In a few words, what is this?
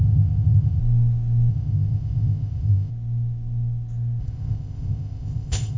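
hum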